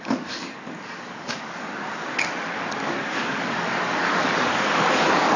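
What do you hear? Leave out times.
Scattered light taps and thumps of burpees on foam floor mats: hands and feet landing, and the landings of the jumps.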